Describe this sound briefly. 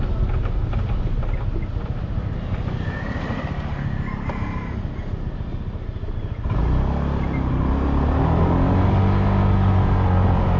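Motorbike engine and road noise heard from the rider's seat.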